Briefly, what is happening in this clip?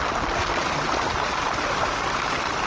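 Fountain jets splashing steadily into a stone basin pool, a continuous patter of falling water.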